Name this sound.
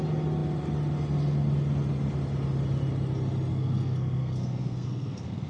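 vehicle engine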